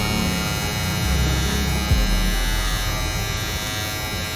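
Havells BT5112C cordless beard trimmer running with a steady electric buzz as it is run over the hair on a forearm.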